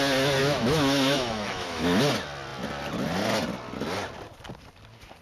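Two-stroke 250 dirt bike engine revving up and down with the throttle, with a sharp rev about one and a half seconds in. The engine sound then falls away over the next couple of seconds and becomes much quieter near the end.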